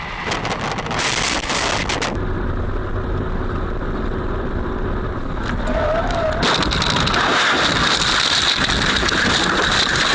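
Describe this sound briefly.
Dash-cam audio from inside a car at speed: steady road and engine rumble.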